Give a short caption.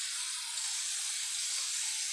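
String beans and ground meat sizzling steadily in a steel wok over a gas flame, stir-fried without any added water.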